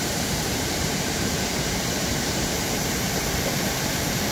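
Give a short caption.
Small waterfall pouring into a rocky pool: a steady, unbroken rush of falling water.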